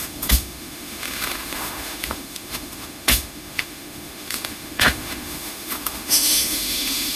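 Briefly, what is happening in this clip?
A long digging pole driven into loose earth at the base of a bamboo clump to dig out a bamboo shoot.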